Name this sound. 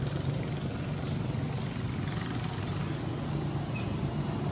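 engine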